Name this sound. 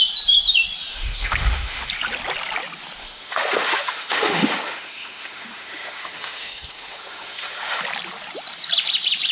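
fish splash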